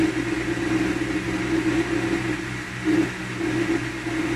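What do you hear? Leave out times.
A steady machine drone with several held tones.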